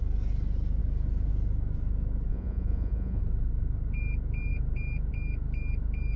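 Toyota Fortuner's engine running with a steady low rumble inside the cabin. About four seconds in, the rear cross traffic alert starts beeping, short high beeps a little over two a second, warning that a vehicle is crossing behind the reversing SUV.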